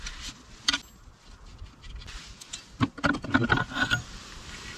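Metal clinks and knocks as the spring holding a Suzuki K90's exhaust is unhooked and the muffler is worked loose: a couple of single clicks, then a quick cluster of rattling knocks with a short metallic ring about three seconds in.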